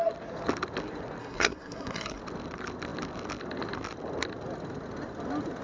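Outdoor city street ambience: chatter from a crowd of pedestrians over steady street noise, with two sharp knocks in the first two seconds.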